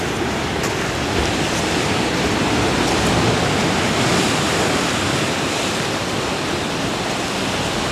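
Ocean surf below the cliffs, a steady rushing wash that swells a little about halfway through, mixed with light wind.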